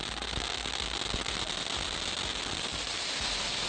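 Crackling ground fountain firework (a 'crackling soda') burning: a steady loud hiss of spraying sparks with dense, rapid crackling.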